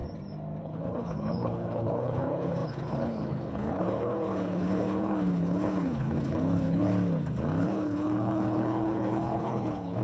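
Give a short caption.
Trophy truck race engines revving hard and easing off again and again as the trucks power across rough dirt.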